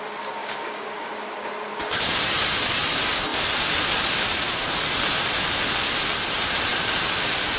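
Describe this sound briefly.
Wire-feed (MIG) welder arc welding on a steel mower deck.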